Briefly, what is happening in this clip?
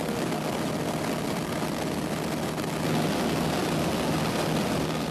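Cessna 152's four-cylinder Lycoming engine and propeller droning steadily in flight, heard from inside the cabin together with the rush of air.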